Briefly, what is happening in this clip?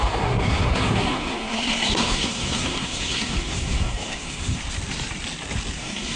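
Wind rumbling on the microphone and mountain bike tyres rolling over a wet, rough trail.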